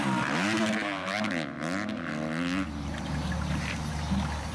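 Motocross dirt bike engines revving, their pitch rising and falling through the revs as the bikes climb past. About three seconds in they fade to a quieter steady low hum.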